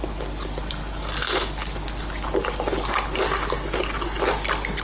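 A person crunching and chewing a crispy breaded fried chicken wing, in irregular crunches with a louder bite about one and a half seconds in.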